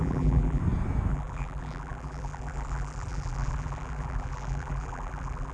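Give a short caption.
E-flite F-4 Phantom II electric ducted-fan RC jet in flight, its high whine gliding up and down in pitch as it passes.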